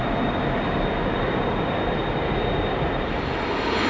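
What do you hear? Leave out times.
Jet airliner engine noise throughout.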